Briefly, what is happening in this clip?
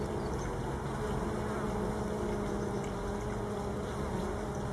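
Honeybees buzzing at a hive entrance: a steady, slightly wavering hum of workers flying in and out in calm, steady traffic.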